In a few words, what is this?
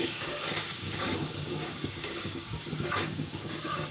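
stirring spatula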